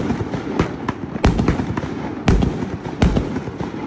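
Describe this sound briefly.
A 500-gram consumer firework cake firing shot after shot.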